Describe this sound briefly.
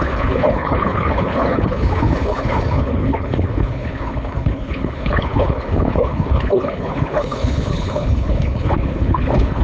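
Underwater recording of a scuba diver breathing from a small pony-tank regulator.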